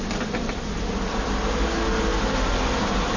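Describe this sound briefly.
A steady buzzing drone from the griddle stall's equipment.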